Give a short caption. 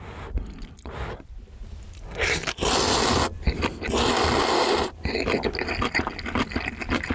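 Close-miked eating of instant ramyeon noodles in broth.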